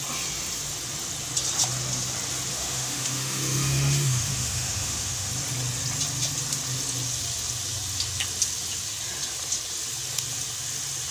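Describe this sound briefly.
Batter-coated potato wedges deep-frying in hot oil.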